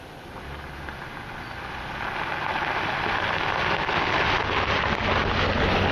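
Nissan Patrol 4x4 driving past on a loose gravel riverbed: tyres crunching and crackling over the stones, growing louder as it approaches and loudest as it passes about four to six seconds in, with a low engine hum beneath.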